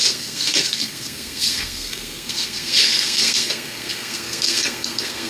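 Hands working at the packing tape on a cardboard box: scratchy rustling and scraping of tape and cardboard, with a sharp click about half a second in.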